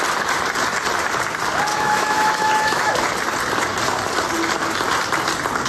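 Audience applauding: many hands clapping steadily, fading out just after the end.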